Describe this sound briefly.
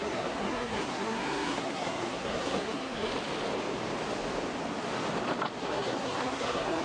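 Ocean surf breaking and rushing, with wind buffeting the microphone.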